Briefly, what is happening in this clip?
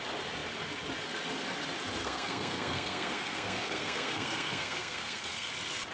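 O-gauge toy electric train running around a tinplate track layout, a steady rattling hum of the motor and wheels on the rails.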